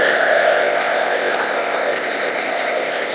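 Large audience applauding and cheering, with a few voices calling out; it eases off slightly toward the end.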